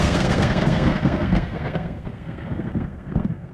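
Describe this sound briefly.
Thunder: a low rumble.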